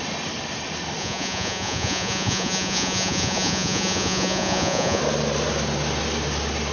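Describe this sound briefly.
An Indian Railways express train passing on the adjacent track, its coaches' wheels clattering over the rail joints. It is heard from a standing train.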